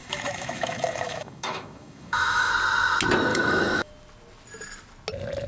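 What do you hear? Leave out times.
Camp cooking gear being handled.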